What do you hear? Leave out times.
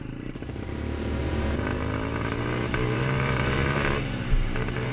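125cc pit bike engine accelerating and shifting, its pitch rising and dropping several times as it pulls through the gears.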